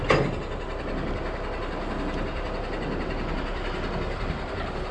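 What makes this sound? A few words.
tow truck engine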